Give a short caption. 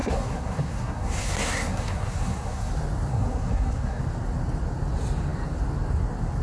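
Handling noise: a plastic zip-top bag crinkling and damp sphagnum moss being pulled out of a plastic cup. Scattered light clicks and crackles sit over a steady low rumble.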